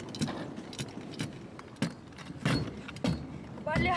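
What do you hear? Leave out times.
Trick kick scooter wheels rolling over the skatepark surface, with several sharp clacks of the scooter hitting the ground.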